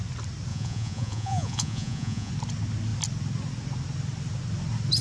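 A steady low hum under a few short, faint squeaks and clicks, with a brief sharper high chirp about five seconds in.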